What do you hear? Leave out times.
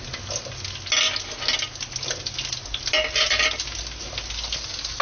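Chunks of onion and green capsicum frying in hot oil in a nonstick frying pan, with a steady sizzle. Several sharp knocks and clatters as pieces drop into the pan and are stirred.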